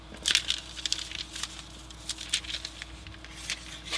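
Paper catalog pages crackling and tearing as the edge of a freshly sharpened steel lawnmower blade is pushed through them, a run of short, irregular crackles. The edge cuts the paper only a little.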